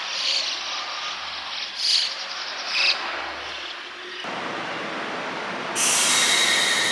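Keio 1000 series electric train running along the track: a steady rushing sets in suddenly about four seconds in and jumps louder about five and a half seconds in, with a high whine over it. Before the train, short high chirps over quiet outdoor background.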